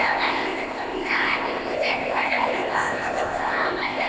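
A group of students chattering, many voices talking over one another at once with no single speaker standing out.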